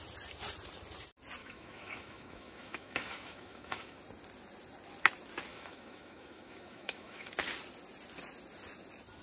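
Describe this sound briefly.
Steady, high-pitched chorus of insects, with scattered short sharp clicks and snaps of plants being handled among the bushes.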